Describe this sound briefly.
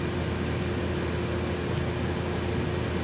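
Steady cabin noise inside a LiAZ 6213.21 articulated city bus standing in traffic: the engine running, with a constant even whine over a steady hiss.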